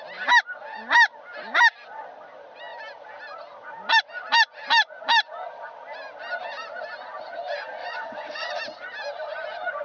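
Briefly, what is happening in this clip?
A large flock of snow geese calling overhead: a dense, continuous chorus of high honks. Louder sharp calls stand out in short runs of three to five, and there are a few stretches of rapid, buzzy calling.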